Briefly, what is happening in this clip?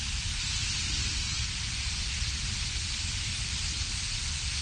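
Steady hiss of a huge flock of European starlings chattering together in a reed bed.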